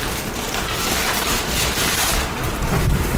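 Packaging rustling and crinkling as it is handled and unwrapped by hand, with a soft bump a little after two and a half seconds in.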